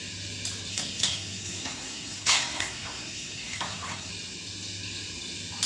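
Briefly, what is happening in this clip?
Small items and packaging being handled on a table: scattered clicks, knocks and rustles.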